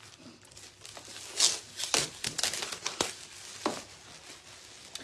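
Plastic wrapping being pulled off a wooden panel, crinkling and crackling irregularly, with the sharpest crackles between about one and a half and three and a half seconds in.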